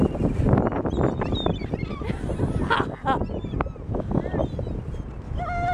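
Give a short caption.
Gulls calling, many short squawks from a scattered flock rising off the beach, over a steady low rushing noise.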